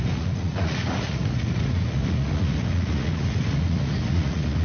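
KTM tram running along its rails, heard from inside the car: a steady low rumble of wheels and running gear.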